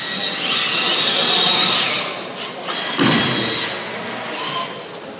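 Tracked rescue robot's drive motors whining as it crawls forward, the whine wavering in pitch, then one sharp knock about three seconds in as the robot's front strikes a plywood box.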